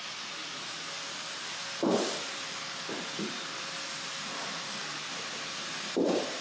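Footsteps on a bare floor in an empty, unfinished house, each step with a short echo: one step about two seconds in, two faint ones just after, then two louder steps near the end, about a second apart.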